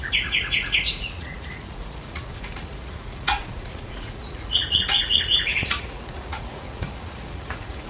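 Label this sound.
nightingale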